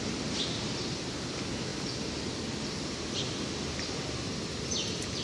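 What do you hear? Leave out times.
Steady background noise of a large factory hall, with small birds chirping several times in short, high, falling chirps.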